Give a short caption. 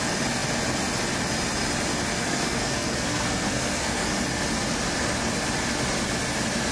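Mercedes-Benz M119 5.0-litre V8 in a W201 running steadily on a chassis dyno, at a constant speed with no revving, under an even rushing noise.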